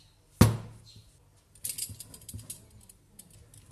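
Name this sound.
utility knife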